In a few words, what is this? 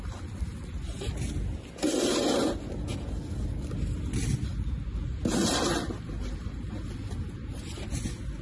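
snow shovel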